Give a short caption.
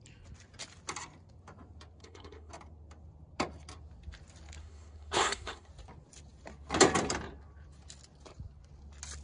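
Plastic clips popping and a Toyota Tundra's plastic chrome grille rattling and knocking as it is pulled up and off the front of the truck: a string of clicks and knocks.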